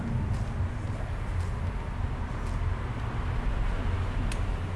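Restaurant background noise: a steady low hum with a few faint light clicks about a second apart.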